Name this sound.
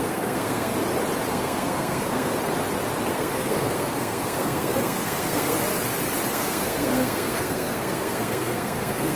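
flowing water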